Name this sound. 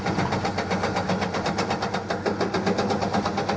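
hydraulic breaker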